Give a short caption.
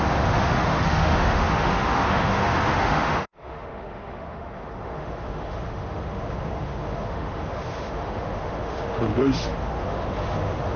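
Road traffic noise from slow, congested city traffic.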